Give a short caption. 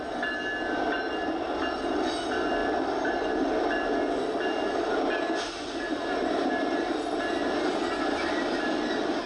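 Freight train rolling past, heard through a TV speaker, with a high steady tone over the rail noise.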